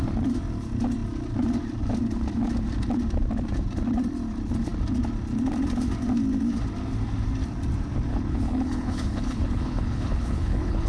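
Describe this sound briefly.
KTM dirt bike engine running continuously, its pitch wavering up and down as the throttle is worked.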